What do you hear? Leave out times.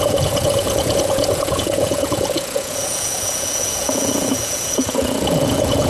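Scuba diver breathing through a regulator, heard underwater.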